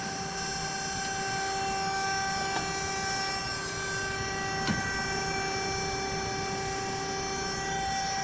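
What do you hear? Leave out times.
Scotchman hydraulic ironworker's electric motor and hydraulic pump idling with a steady whining hum.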